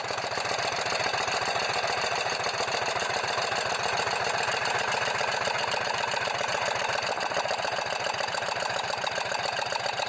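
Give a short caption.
Mazda CT 1147cc air-cooled engine running steadily on a test stand, with a fast, even beat of firing pulses.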